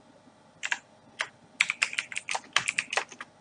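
Typing on a computer keyboard: a couple of separate keystrokes about half a second in, then a quick run of keystrokes.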